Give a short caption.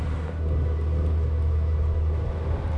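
Boat motor running steadily with the boat under way at speed, over a steady hiss of wind and rain.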